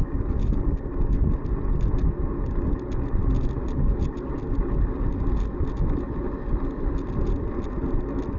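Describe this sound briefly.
Riding noise from a bicycle-mounted camera: road and wind rumble with frequent small rattles and clicks.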